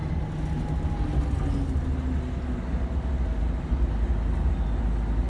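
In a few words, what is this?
bus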